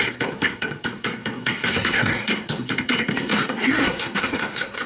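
Rapid, irregular clicking and clattering of metal kitchen utensils on the counter, several quick clicks a second.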